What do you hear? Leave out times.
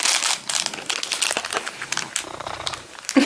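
Cardboard cat advent calendar being torn and rummaged open by hand.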